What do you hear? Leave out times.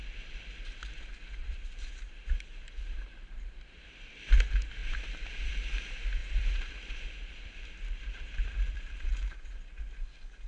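Wind buffeting a helmet-mounted camera's microphone and a downhill mountain bike's tyres rolling over a dirt trail, with frequent sharp knocks and rattles from the bike over bumps.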